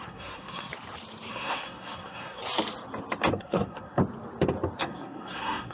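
Footsteps crunching through dry fallen leaves, then, from about three seconds in, a run of sharp clicks and knocks as a Ford Bronco's hood latch is released and the hood is lifted open.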